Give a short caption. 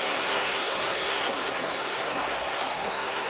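Yanmar YT333 tractor's diesel engine running steadily as the half-crawler tractor works across the field with an implement in tow.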